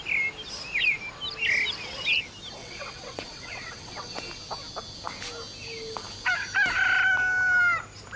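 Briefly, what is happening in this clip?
Several birds singing fast trilling phrases and chirps, with scattered sharp clicks.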